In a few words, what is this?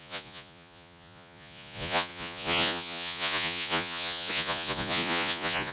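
mud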